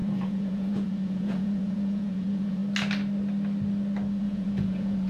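Small clicks and taps of a screwdriver and screws being fitted into a plastic pump housing, with one sharper click about two and a half seconds in, over a steady low hum.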